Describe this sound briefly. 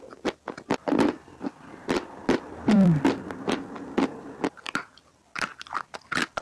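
Close-miked chewing of dry sawn chalk: a dense run of sharp crunches and cracks, broken by short pauses.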